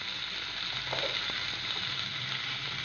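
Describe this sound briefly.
Diced potatoes and frozen peas frying in mustard oil in a metal kadai, a steady sizzle.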